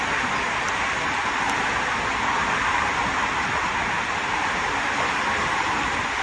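Water rushing and a rider sliding feet-first down an enclosed tube waterslide, heard from inside the tube: a steady, dense rushing noise.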